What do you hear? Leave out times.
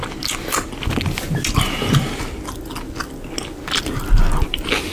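Close-miked chewing and biting of soft dumplings, with steady small wet mouth clicks and smacks.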